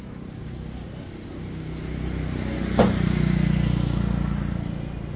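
A motor vehicle passing close by: its engine hum grows louder to a peak about two and a half seconds in, with one short sharp sound at the peak, then fades away.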